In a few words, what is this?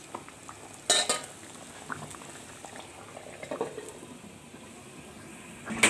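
cooking pan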